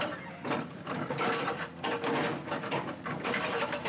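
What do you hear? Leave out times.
Hydraulic breaker on a Caterpillar excavator hammering boulders: a rapid, continuous chattering of blows in long runs, broken by a few short pauses.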